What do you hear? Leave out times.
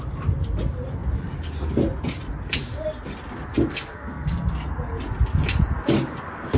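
Home gymnastics bar frame knocking and thudding as a girl swings and moves on it.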